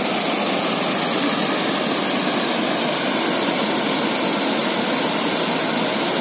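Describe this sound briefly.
Dainthlen Falls, a tall waterfall in heavy flow, pouring over a rock cliff: a steady, unbroken rush of falling water.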